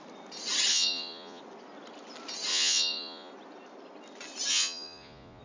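Three slow strokes of a sharpening stone drawn along a steel sword blade, about two seconds apart. Each is a rasp that swells and fades within about half a second, followed by a brief metallic ring.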